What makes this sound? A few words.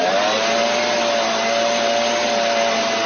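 leaf blower engine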